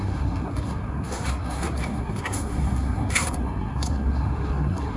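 Handling noise of unpacking: rustling with a few light scrapes and clicks as the ring light's coiled USB cable and parts are lifted out of the foam packing, the sharpest click about three seconds in.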